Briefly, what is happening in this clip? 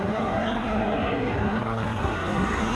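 Nitro (glow-fuel) RC car engine idling steadily. It runs at one even pitch.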